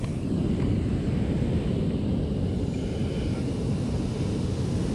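Steady low rumble of wind buffeting the action camera's microphone, with water moving around the kayak hull.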